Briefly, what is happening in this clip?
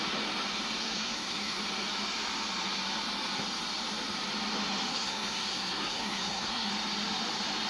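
BR Standard Class 4 tank steam locomotive drawing slowly into a station platform with a steady hiss of steam and no distinct exhaust beats.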